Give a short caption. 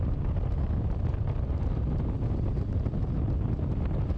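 Wind buffeting the microphone on a moving motorcycle, a steady loud rush strongest in the bass, with the motorcycle's engine running underneath.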